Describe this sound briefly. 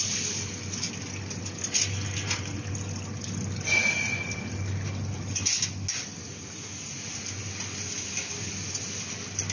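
Automatic chain link fence machine weaving wire through its mould in short runs.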